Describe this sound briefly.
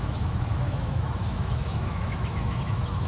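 Steady high-pitched insect chorus, crickets or cicadas, running without a break over a low rumble.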